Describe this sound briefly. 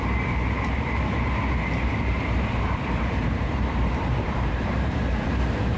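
Tokaido Shinkansen N700-series train running at speed, heard inside the passenger cabin: a steady low rumble with a faint high whine over it.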